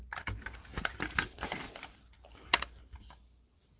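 Hands handling a plastic light fixture base and its wires: a run of small clicks and rustles, with one sharper click near the three-second mark.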